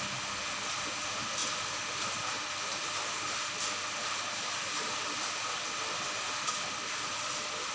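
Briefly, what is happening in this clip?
Steady hiss of aquarium water and air bubbling from the tank's filtration and aeration, with a few faint ticks scattered through.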